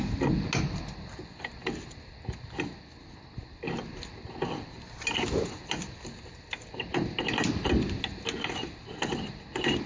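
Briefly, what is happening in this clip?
Hand ratchet wrench clicking in irregular runs, with metal clinks of parts on the clutch hub of a New Holland TR96 combine as a piece is run on and tightened.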